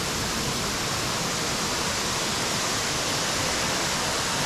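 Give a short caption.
Steady rushing of the twin waterfalls of Florence Falls pouring into the plunge pool, an even roar of falling water.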